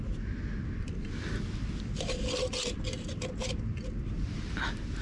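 Metal scraping and clicking from an OEX Tacana camping stove's pot being handled on its burner: a cluster of short scrapes with a faint metallic ring about two to four seconds in, and a single click near the end, over a steady low background noise.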